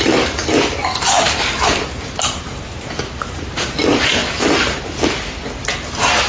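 A person eating crunchy chips: faint, irregular crunches as the chips are bitten and chewed.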